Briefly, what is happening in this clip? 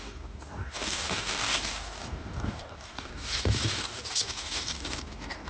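Plastic bags and cardboard rustling and crinkling as hands dig through a pile of packed goods, in three bursts, with a sharp knock a little before the last one.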